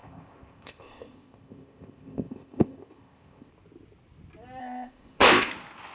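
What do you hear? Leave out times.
Trap shotguns firing outdoors.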